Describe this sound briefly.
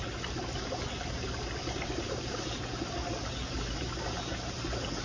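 Small garden-pond waterfall trickling and splashing steadily.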